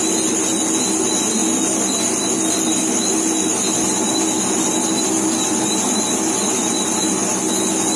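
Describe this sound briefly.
Steady, high-pitched chorus of night insects trilling without a break, over a faint steady low hum.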